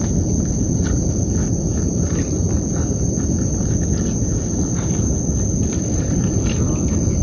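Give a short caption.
Trammel net being hauled by hand into a boat, the mesh and float line giving scattered light clicks and rustles.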